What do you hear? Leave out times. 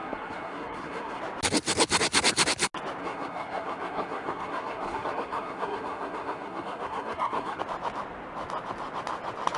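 Spruce branches being cut and broken off a fallen spruce trunk.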